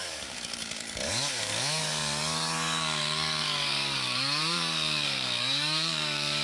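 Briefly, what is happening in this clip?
Gas chainsaw running at high revs while cutting through thick ice. Its pitch dips again and again as the bar bogs down in the cut.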